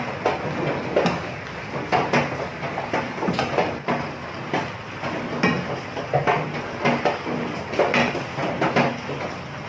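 A spoon scraping and knocking against a frying pan in irregular clicks while basting, over the steady hiss of soy and oyster sauce bubbling as it reduces and thickens around a whole chicken.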